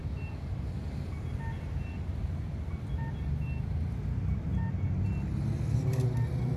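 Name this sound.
siren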